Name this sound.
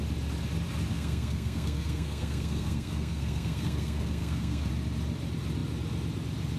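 truck engine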